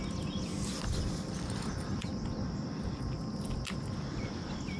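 Steady insect buzzing in the background, with two short sharp clicks, about two seconds in and again near four seconds, from a baitcasting reel being handled during a cast.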